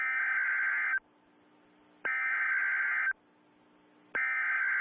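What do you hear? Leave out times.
Emergency Alert System data bursts: two short screeching bursts.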